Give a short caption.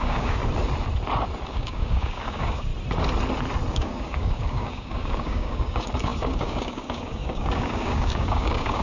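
Wind buffeting the camera microphone as a mountain bike rolls fast down a dirt forest singletrack, with tyre noise and frequent rattles and knocks from the bike over bumps.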